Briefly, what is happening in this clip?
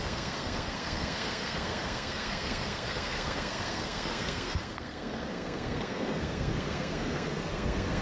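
Steady rushing of Svartifoss waterfall and its stream, with wind on the microphone.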